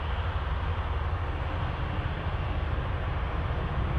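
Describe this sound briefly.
Asphalt cold-milling machine and the tipper truck it loads running steadily, a heavy diesel-and-cutting-drum noise that is strongest low down, as the mill grinds up old runway asphalt.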